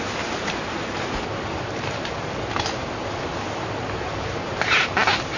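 Bamboo shoots and stalks being snapped and pulled by hand amid rustling vegetation: a few faint clicks, then a cluster of three or four loud, short crackling snaps near the end, over a steady background hiss.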